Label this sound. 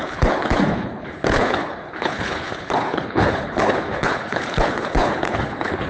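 firecracker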